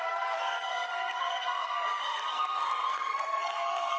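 A crowd of guests cheering and whooping, many voices holding long high shouts at once, with a little clapping mixed in.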